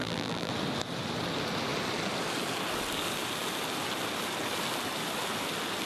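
Steaks sizzling in a cast-iron skillet over a campfire: a steady, dense frying hiss, with one sharp tick about half a second in.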